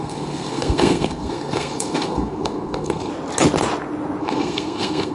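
Woodpecker pecking and chipping at tree bark: scattered, irregular taps, with a quick cluster of louder strikes about three and a half seconds in.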